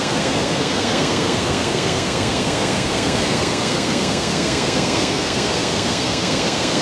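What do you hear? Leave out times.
Stormy sea surf breaking offshore and washing up the sand, a steady, even roar of water.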